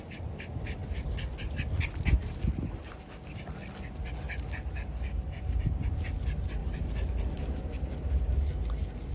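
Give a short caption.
Dogs moving about in a group.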